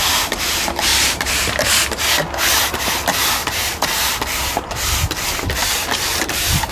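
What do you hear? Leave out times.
Hand-pump flit sprayer worked in quick repeated strokes, each stroke giving a short hiss of fine mist.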